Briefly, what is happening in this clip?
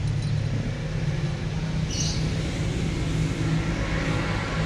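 A motor engine running steadily.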